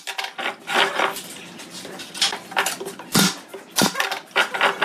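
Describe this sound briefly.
Pneumatic brad nailer firing nails into pine boards: a string of sharp shots at uneven spacing.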